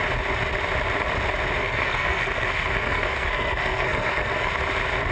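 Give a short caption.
Motorcycle running at a steady highway cruising speed, the engine drone mixed with heavy, constant wind rush over the camera's microphone.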